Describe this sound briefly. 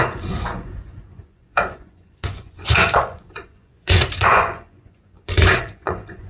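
Kitchen knife chopping a bunch of yardlong beans (sitaw) on a wooden cutting board.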